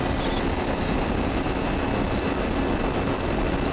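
TVS Apache RTR 160 4V's single-cylinder engine held at full throttle near its top speed, about 120 km/h, under a heavy, steady rush of wind and road noise.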